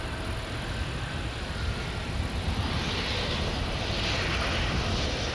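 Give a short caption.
Boeing 777-200ER's twin jet engines at taxi power.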